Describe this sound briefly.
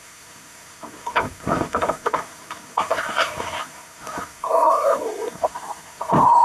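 Clicks and knocks as a wooden chicken coop door is opened by hand.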